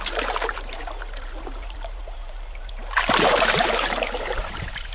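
Shallow river water splashing around hands as a released cod kicks away, loudest about three seconds in, over the steady ripple of the stream.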